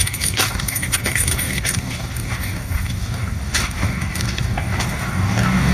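Footsteps on a concrete sidewalk with scattered light clicks and metallic jingling, over a low steady rumble. A low engine hum comes in near the end.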